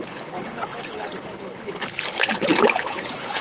C. Dos Calas, Benidorm, Alicante, Espagne - Benidorm - Espagne - Crique de Ti Ximo
Benidorm - Province d'Alicante - Espagne
Crique de Ti Ximo
Ambiance 1
ZOOM H6